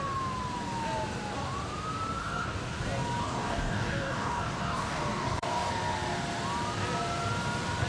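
Emergency-vehicle siren in wail mode, its pitch rising slowly and falling slowly again in a cycle of about four to five seconds, over the low rumble of vehicles driving past.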